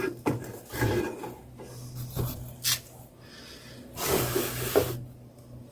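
Handling noise of a replica championship belt: its strap and metal plates rubbing and lightly knocking against a wooden 2x4 as it is lifted off and laid down, in irregular short scrapes with a longer rub about halfway through.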